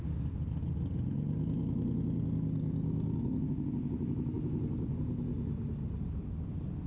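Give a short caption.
Vehicle engines running and revving, their pitch rising and falling several times.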